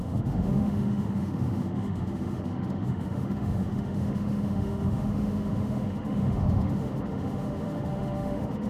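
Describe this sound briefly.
Car engine and tyre noise while driving along a road.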